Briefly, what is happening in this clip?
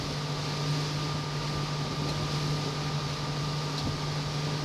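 Motorboat engine running steadily at cruising speed: a constant low hum with a thin higher whine above it, over a steady rush of wind and water.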